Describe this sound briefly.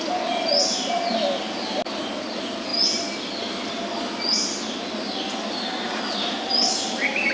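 Birdsong ambience.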